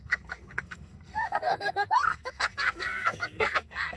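A young child laughing hard: short breathy laughs at first, then from about one and a half seconds in, longer laughs whose pitch slides up and down.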